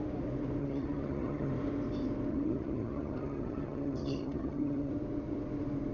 Belleville, Paris, France - Lavarie, Belleville
Lavarie
Zoom H4n
August 2014